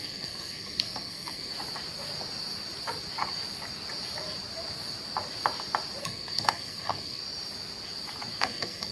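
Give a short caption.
Scattered light plastic clicks and taps as a DDR2 memory stick is handled and fitted into a motherboard memory slot.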